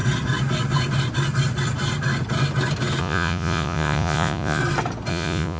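Casey Jr. Circus Train ride cars rolling along the track: a steady low rumble with quick, repeated clicking and rattling from the wheels and cars.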